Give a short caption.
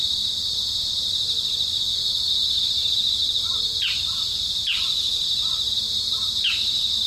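Nature ambience.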